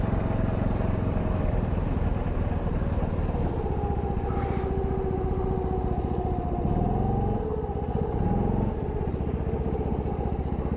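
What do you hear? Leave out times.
Rental go-kart's small petrol engine running under way, its pitch rising and falling as the throttle is opened and lifted through the corners, with a couple of sharp knocks along the way.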